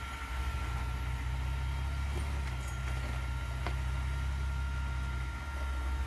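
Willys flat-fender Jeep's engine running at low revs, a steady low drone as the Jeep crawls over a rock ledge, with one short click about four seconds in.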